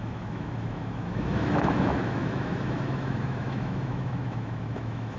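Engine of a red Ford pickup idling with a steady low hum, and a brief faint sound about two seconds in.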